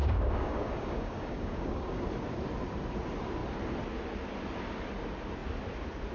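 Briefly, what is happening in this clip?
Cinematic sound-design effects.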